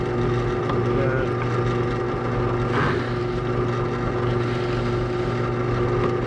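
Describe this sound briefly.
Benchtop drill press running steadily with a countersink bit, cutting screw countersinks into a speaker adapter, with a few brief louder moments as the bit bites.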